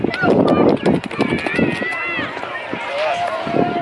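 Wind buffeting the microphone, then wordless vocal sounds in place of an answer: a few high, curving glides, and near the end a drawn-out, wavering hum.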